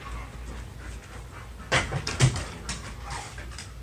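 Dog panting and huffing, with a few louder, sharp breaths about two seconds in.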